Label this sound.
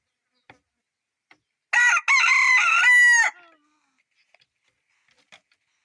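rooster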